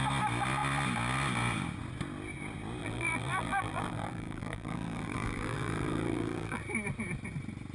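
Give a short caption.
Dirt bike and ATV engines idling close by and revving.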